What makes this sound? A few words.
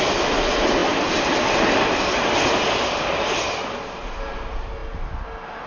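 train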